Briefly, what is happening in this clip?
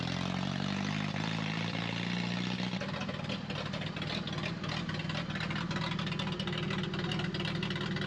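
Nissan 720 pickup's carbureted Z24 four-cylinder engine running loud while the truck is driven slowly.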